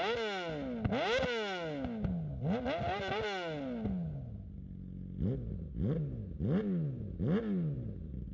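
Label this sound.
motorcycle exhaust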